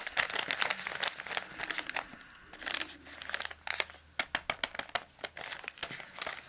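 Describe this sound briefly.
Handmade paper blind bag and the paper craft items inside crinkling and rustling as hands handle and open them, with some tearing of paper.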